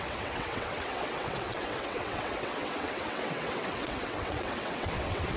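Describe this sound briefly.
Water rushing steadily through a breach torn in a beaver dam, pouring through the gap as churning whitewater. A few brief low bumps come through now and then.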